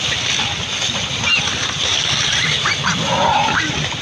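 A herd of pigs rooting through floating water hyacinth, with a wet rustling and splashing of the plants. Several short animal calls sound over it, the loudest about one and a half seconds in.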